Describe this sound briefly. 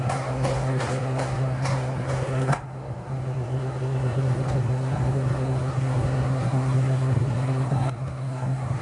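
Toyoda FA450 CNC horizontal machining center powered up, running with a steady low hum.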